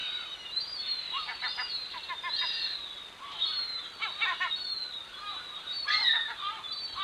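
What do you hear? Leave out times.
Background birdsong: many short, high chirps and twittering calls from small birds.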